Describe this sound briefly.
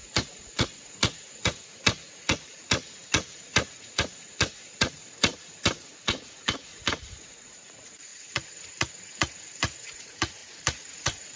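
Claw hammer driving nails into bamboo poles.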